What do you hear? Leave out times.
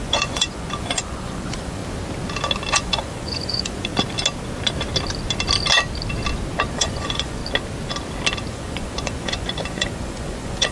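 Metal cookware and utensils clinking and clanking.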